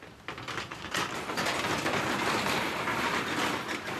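Car tyres rolling over the ridged steel deck plates of a steel truss bridge, a rattling metallic clatter. It builds about a second in and stays loud.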